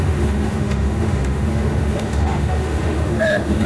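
Vehicle engine running with a steady low drone while the vehicle drives over a rough, rocky dirt track, with a few sharp knocks and rattles. A man's voice comes in during the last second or so.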